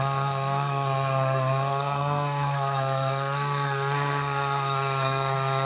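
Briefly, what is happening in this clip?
Forte petrol chainsaw's two-stroke engine running at high revs while cutting through a thick tree limb.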